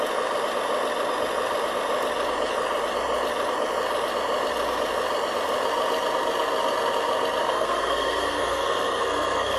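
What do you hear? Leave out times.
Diesel truck engine sound from an RC dump truck, running steadily.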